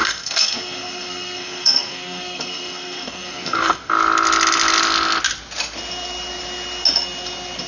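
Kraemer UTS tablet testing machine's transport mechanism running: a motor whine at the start and again for about a second and a half midway, with single sharp clicks between and a faint steady hum underneath.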